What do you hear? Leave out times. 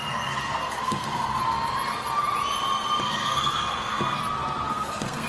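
Stadium crowd cheering and shouting.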